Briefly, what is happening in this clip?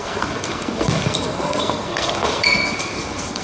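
Seven-a-side football on a hard court.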